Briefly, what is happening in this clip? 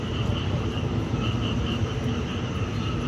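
Thai passenger train coaches rolling past as the train pulls out of the station, a steady rumble of wheels and running gear. Insects chirp throughout in a pulsing high band.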